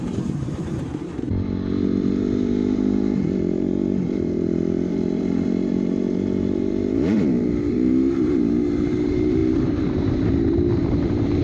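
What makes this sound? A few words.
dirt bike engine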